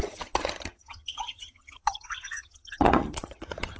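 Liquid poured from a bottle into a mug, with trickles and drips as the pour tails off. Near the end there is a louder sound as the mug is drunk from.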